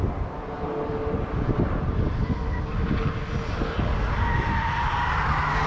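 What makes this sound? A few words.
car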